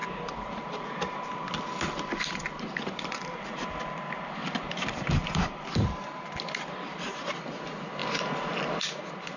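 Hands handling a cardboard figure box as it is opened, with scattered clicks and scrapes of fingers on the cardboard and two loud knocks about halfway through. A faint steady high tone runs underneath.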